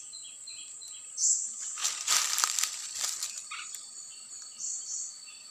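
Wild birds calling in forest, short chirps and whistled notes at several points over a steady high insect drone, with a cluster of rustling and clicking handling noises a couple of seconds in.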